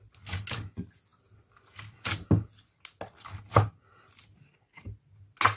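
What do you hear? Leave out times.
Clear slime squished and kneaded by hand in a glass dish: irregular wet pops, clicks and crackles.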